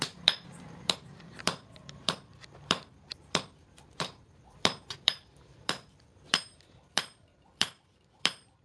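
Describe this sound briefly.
Hand hammer forging a red-hot steel meat-cleaver blank on an anvil.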